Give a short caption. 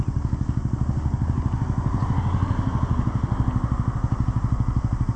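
Motorcycle engine idling in traffic, a steady fast putter.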